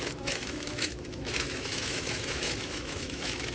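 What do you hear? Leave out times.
Deli wrap paper rustling and crinkling as a sub sandwich is folded and rolled up in it.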